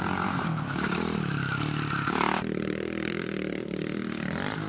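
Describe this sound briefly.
Motocross bike engines revving as the bikes ride the dirt track, their pitch rising and falling again and again with the throttle.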